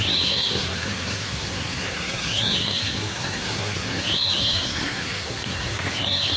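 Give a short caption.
Field-recorded soundscape.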